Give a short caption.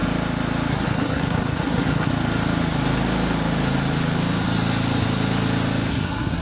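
Garden tractor engine running steadily as the tractor is driven along.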